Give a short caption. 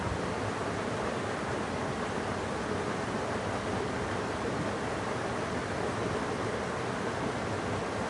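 Small cascade in a rocky mountain stream, water spilling over boulders into a shallow pool with a steady rushing sound.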